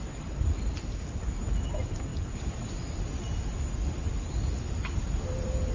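Crickets chirping in a continuous high trill over a low outdoor rumble, with a faint steady hum coming in about five seconds in.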